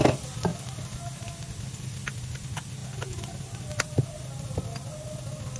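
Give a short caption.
Chopped garlic sizzling in hot oil in a nonstick frying pan.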